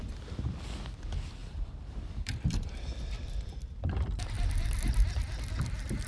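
Clicks and rustling of hands handling a baitcasting rod and swapping lures, with a sharp click just after the start, over a low rumble of wind on the microphone that grows into a louder rush about three and a half seconds in.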